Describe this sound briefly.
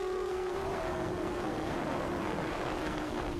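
ImmersionRC Vortex racing quadcopter's brushless motors and propellers whining steadily, loud through its onboard camera, with a rush of air noise.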